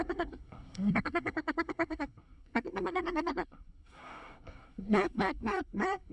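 Mallard duck call blown close by: three runs of rapid feed-call chatter, then five separate quacks about a third of a second apart, calling a flock of ducks in toward the decoys.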